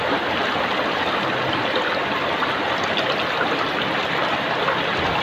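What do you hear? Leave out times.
Stream water flowing steadily over and around rocks, an even rushing wash with no breaks.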